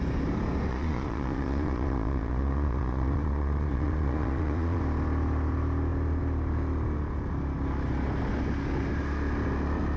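Motor scooter engine running steadily at a cruise, with wind and road noise, heard from the rider's seat.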